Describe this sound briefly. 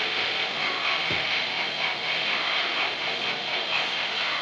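Steady steam hiss from an Sn3 model steam locomotive's sound system.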